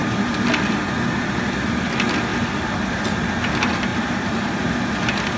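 Egg candler and its chain-driven egg conveyor running: a steady motor hum with a faint higher whine, and a few faint clicks about a second and a half apart.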